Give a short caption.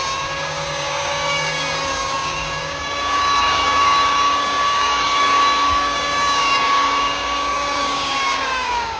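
Corded electric hand power planer cutting a spruce oar shaft down to eight sides.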